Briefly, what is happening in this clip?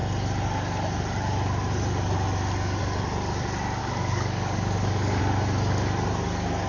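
Motorbike engine running steadily at low speed while riding through floodwater, under a constant rushing noise of water and wind.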